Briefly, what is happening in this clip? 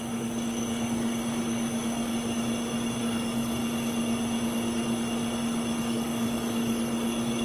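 Steady machine hum with one constant low tone and fainter steady high whines over a hiss, from powered-up shop machinery such as a CNC lathe idling with its control on.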